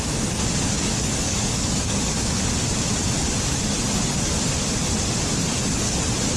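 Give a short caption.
Steady rush of a mountain stream cascading over rocks in a small waterfall.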